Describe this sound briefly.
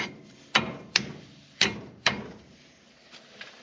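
Metal brake parts being handled and refitted on a truck's front wheel hub.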